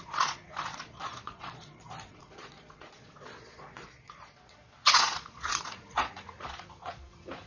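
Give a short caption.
Crunching of thin, crisp fried crackers being bitten and chewed.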